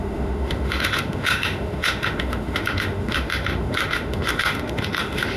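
Plastic 2x2 Rubik's cube layers clicking as they are turned, many sharp irregular clicks in quick runs starting about half a second in: the moves of an algorithm that brings the yellow face to the top.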